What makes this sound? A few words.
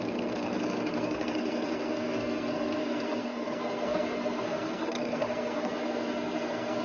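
drill press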